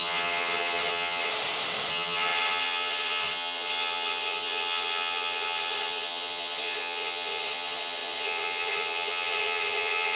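Shaper Origin handheld CNC router's spindle spinning up with a quickly rising whine, then running steadily as it cuts a quarter-inch-deep pass in poplar. From about two and a half seconds in, a set of steady tones joins it, breaks off briefly twice, and stops shortly before the end.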